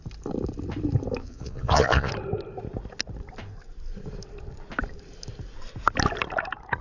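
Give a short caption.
Water sloshing and gurgling close to the microphone.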